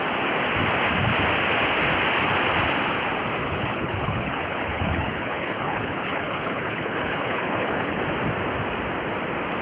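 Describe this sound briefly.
Sea surf washing and breaking in the shallows, a steady rush.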